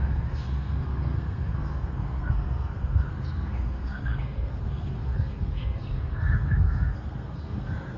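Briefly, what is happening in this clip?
Outdoor ambience of birds calling, many short calls scattered throughout, over a steady low rumble.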